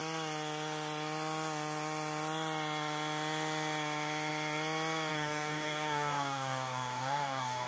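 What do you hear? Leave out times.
Stihl two-stroke chainsaw running at high revs as it cuts into a large tree trunk.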